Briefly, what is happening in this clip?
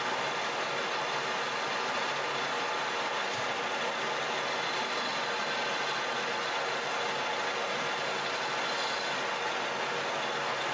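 Colchester lathe running steadily under load while a carbide insert turns a 4140 steel shaft: an even machine whine with a steady cutting hiss.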